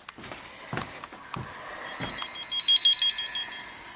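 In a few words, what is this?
tone tracer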